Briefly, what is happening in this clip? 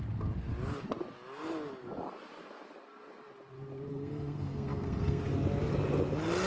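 Can-Am Maverick X3 side-by-side's three-cylinder engine revving up and down over and over as the machine spins and slides through snow.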